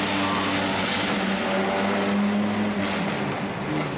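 A 1955 Mercedes-Benz Ponton 220a's straight-six engine running at steady cruise, with road noise, heard from inside the cabin. The engine note drops lower about three seconds in.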